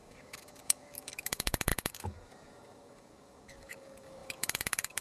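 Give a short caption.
Hand ratchet wrench clicking in three quick runs of rapid, even clicks, with a few single clicks between, as a bolt on a cast-iron mortiser head is worked loose; paint on the threads makes it stiff to back out.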